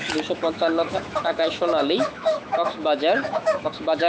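A crowded flock of broiler chickens calling: many short, overlapping calls that rise and fall in pitch.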